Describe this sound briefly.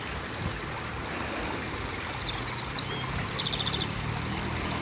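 Shallow stream flowing over stones and mud: a faint, steady rush of water.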